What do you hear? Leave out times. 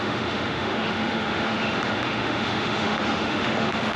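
Motorhome engine running as the van drives slowly across an asphalt lot toward the microphone, growing gradually louder, with scattered small ticks.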